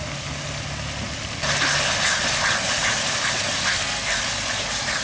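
Onions frying in hot oil in a cooking pot, sizzling loudly from about one and a half seconds in as turmeric powder goes in, then cutting off sharply near the end.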